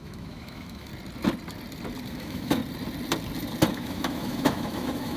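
A small ride-on go-kart setting off along a concrete sidewalk: its motor hums and grows louder as it picks up speed, and sharp knocks, first about a second apart and then about two a second, come from its small hard wheels crossing the pavement joints.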